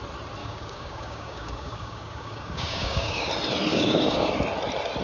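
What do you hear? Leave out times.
Large-scale model freight train rolling past at close range.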